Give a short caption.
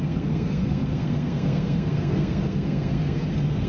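Steady drone of an Airbus A320 cabin before takeoff, with a constant low hum.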